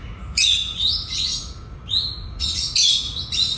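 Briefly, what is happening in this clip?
A pair of peach-faced lovebirds chirping: quick runs of high-pitched calls with short pauses between them.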